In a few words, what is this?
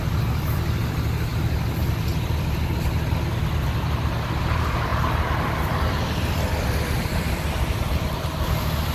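vehicle engine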